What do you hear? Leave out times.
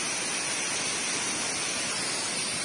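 Tall waterfall plunging down a rock face, heard close to its foot as a steady rushing noise.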